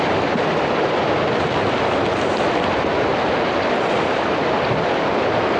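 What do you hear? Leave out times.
River water running steadily over a pebble bed and shallows, an even rushing murmur.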